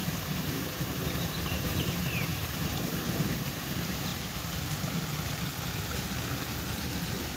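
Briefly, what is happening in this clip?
Low, unsteady wind noise on the microphone by a slow creek.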